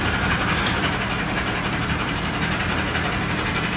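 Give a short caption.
German Shepherd panting faintly and steadily.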